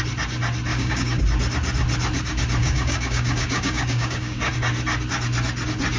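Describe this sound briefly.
Yellow colored pencil shading back and forth on paper: a steady, rapid, scratchy rubbing of many short strokes.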